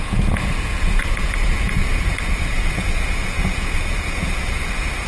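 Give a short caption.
Low, steady wind rumble on the microphone.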